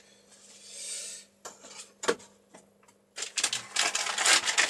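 Clear plastic bag around a LiPo battery pack crinkling and rustling as it is handled, with a few clicks and taps in the first half. The crinkling turns dense and continuous a little past the middle.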